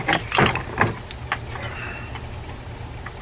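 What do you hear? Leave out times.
Light metal clicks and clinks as the frame, pillars and screws of a vintage Ocean City 6051 saltwater reel are handled and fitted together, with a screwdriver brought to the frame.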